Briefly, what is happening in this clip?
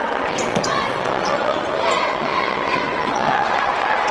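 A basketball bouncing on a hardwood gym floor during play, over the indistinct voices of players and spectators in the gym.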